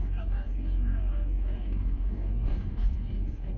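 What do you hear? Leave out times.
Steady low rumble of a moving vehicle heard from inside while driving: engine and tyre noise on a wet road. Indistinct voices talk over it.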